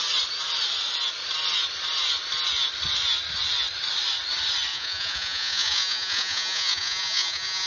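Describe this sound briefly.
Angle grinder running, its abrasive disc grinding the edges of steel cleaver blades. The whine wavers in pitch as each blade is pressed on and drawn along, and the grinding breaks off briefly again and again.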